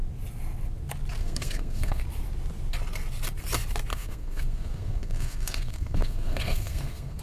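Small paper cutouts being handled and slid into clear plastic page pockets: scattered light rustles, scrapes and clicks of paper against plastic sleeve.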